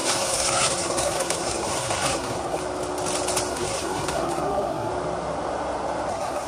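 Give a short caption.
Menzi Muck walking excavator running steadily while working a hydraulic flail mower head through ditch vegetation.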